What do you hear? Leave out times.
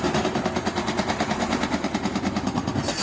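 Hydraulic breaker hammer on an excavator pounding the stone of an arch bridge: a long run of fast, machine-like blows, broken by two short pauses.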